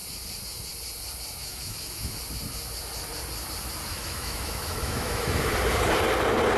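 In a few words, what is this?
train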